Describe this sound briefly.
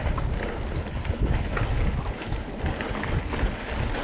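Mountain bike ridden over a loose, rocky trail: tyres crunching on stones, with frequent knocks and rattles from the bike over the rocks.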